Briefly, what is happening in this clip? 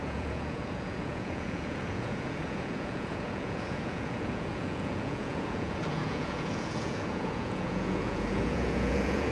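A 1952 PCC streetcar rolls past on street track.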